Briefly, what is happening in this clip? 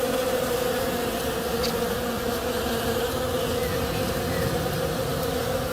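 Bees foraging among the flowers of a Boston ivy (oriental creeper) vine, buzzing in a steady, even hum.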